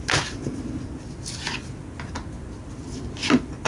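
A tarot deck being shuffled by hand: a few soft slaps and rustles of the cards, the sharpest about a third of a second in, with near silence between.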